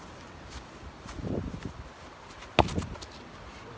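Muffled footsteps on grass from a short run-up, then a single sharp thud of a football struck hard by a foot about three seconds in.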